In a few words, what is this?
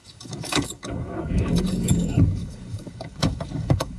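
keys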